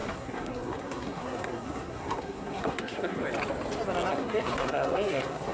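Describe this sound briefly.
Crowd chatter: many voices talking at once around a handshake line, with scattered short clicks.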